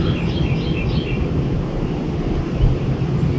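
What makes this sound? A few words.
bird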